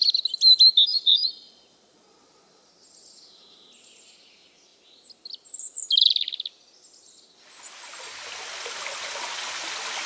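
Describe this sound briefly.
Short clusters of bird chirps against near silence.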